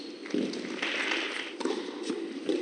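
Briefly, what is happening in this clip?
Tennis rally on an indoor court.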